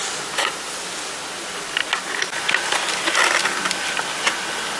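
A few faint, sharp ticks at irregular intervals, with a short rustle about three and a half seconds in.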